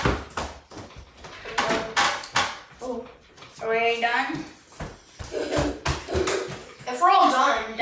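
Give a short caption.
Children's voices talking and chattering.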